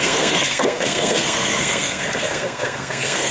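Radio-controlled monster trucks driving flat out across concrete: a steady whirring of motors and drivetrains with tyre noise, and a couple of short knocks.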